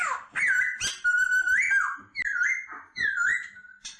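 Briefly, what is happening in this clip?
Black-throated laughingthrush (poksay hongkong) singing: a long, varied run of loud, clear whistled notes in quick swooping and arching phrases, mixed with harsh chattering calls.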